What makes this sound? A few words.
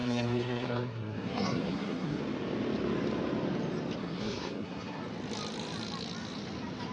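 street ambience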